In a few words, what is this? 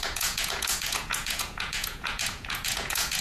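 candy wrapper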